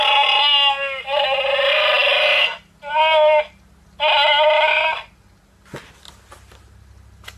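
Chewbacca roars played by a greeting card's sound chip through its small speaker: four wavering calls in a row, the last ending about four and a half seconds in. A single click follows about a second later.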